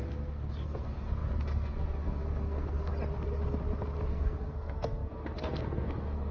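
Marti rental electric scooter being ridden: a thin motor whine that drifts slowly up in pitch and drops out for a stretch, over a steady low wind rumble on the microphone, with scattered clicks and knocks.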